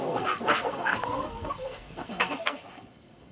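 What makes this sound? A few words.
chicken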